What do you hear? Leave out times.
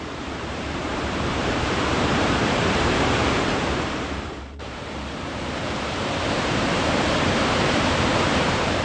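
Rushing white water of a small waterfall cascading down a rocky mountain beck, a steady hiss and splash.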